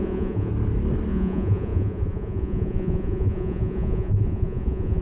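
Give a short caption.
Adventure motorcycle engine running under way, its pitch rising and dropping several times with the throttle.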